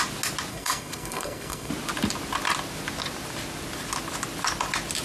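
Small screwdriver turning a metal self-tapping screw out of a handheld meter's plastic case, with irregular sharp clicks and ticks of the tool, the screw and the plastic housing.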